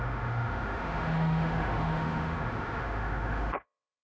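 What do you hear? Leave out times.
Steady engine drone and road noise of a moving truck, heard as from inside the cab.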